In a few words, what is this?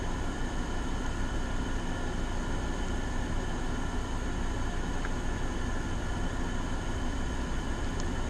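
air conditioner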